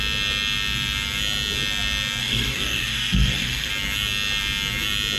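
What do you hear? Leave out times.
Electric hair trimmer buzzing steadily as it cuts along a client's hairline.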